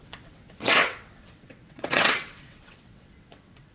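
Tarot cards being shuffled by hand: two short rustling bursts about a second apart, with a few light clicks of cards between.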